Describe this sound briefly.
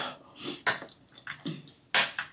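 A man eating very spicy instant noodles.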